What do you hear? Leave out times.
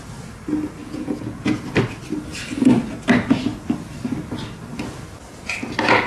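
Marbles pouring out of a toy dump truck's tipping bed into a shallow tray.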